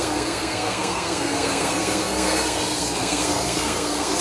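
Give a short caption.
A field of 410 sprint cars racing on a dirt oval, their open-wheel V8 engines running together at speed. It is a loud, continuous engine noise that swells and eases slightly as the cars come round.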